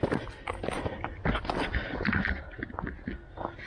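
Footsteps on a dirt and stone path: short, irregular steps, a few a second.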